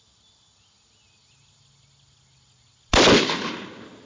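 A single shot from a Daniel Defense DDM4v11 AR-15-style carbine firing a .223 Remington 55-grain round, about three seconds in, with a ringing tail that fades over about a second.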